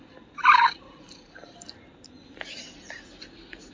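A single short meow from Google's 3D augmented-reality cat, about half a second in, followed by a few faint clicks.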